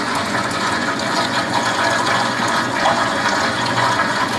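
First runnings of wort trickling from a hose into a stainless keg boil kettle, a thin stream splashing steadily into the pool of wort at the bottom.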